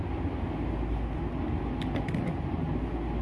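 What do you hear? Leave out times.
Steady background noise: a low rumble with an even hiss.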